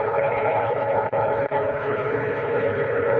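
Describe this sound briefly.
Racing hydroplane boat engines whining at high revs, several engines at slightly different pitches at once.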